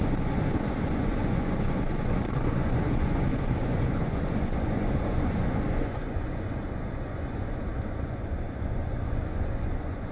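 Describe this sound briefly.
Scania S520 V8 truck driving along a town road.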